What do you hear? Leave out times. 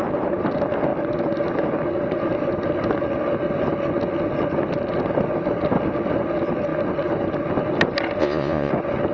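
A vehicle engine running at a steady speed, an unchanging drone with a constant pitch.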